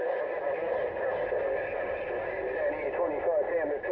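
CB-band transceiver speaker receiving on 27.085 MHz: voices come through weak and garbled under steady static, thin and cut off at the top like radio audio, with a steady tone running under them.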